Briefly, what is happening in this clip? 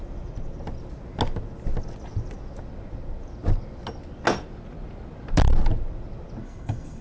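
Travel trailer entry door with a newly fitted allOne keyless lock being shut to test the latch after a strike plate change.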